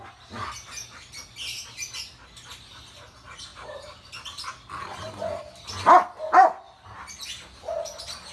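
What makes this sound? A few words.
dog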